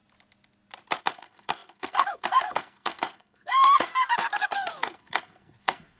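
A run of sharp clicks mixed with high, squeaky, voice-like babbling that rises and falls in pitch: a comic puppet voice making nonsense sounds.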